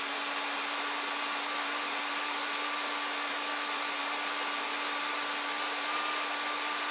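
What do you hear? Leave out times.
Steady in-cabin noise of an AE86 with the air-conditioning blower running and the five-valve 4A-G engine idling.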